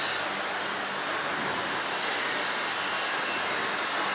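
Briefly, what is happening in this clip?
Metal fabrication shop noise.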